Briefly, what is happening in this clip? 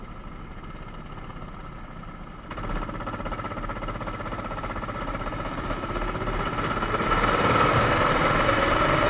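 Sodi kart's 390cc four-stroke engine heard onboard.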